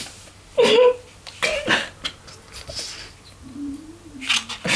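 A woman and a man crying softly: short sobbing gasps and sniffs about a second apart, with a brief low whimper about four seconds in.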